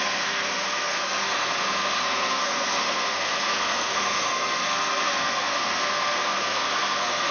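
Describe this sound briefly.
Okamoto IGM-15NC CNC internal grinder running with coolant spraying inside its enclosure: a steady high whine with several held tones over an even hiss.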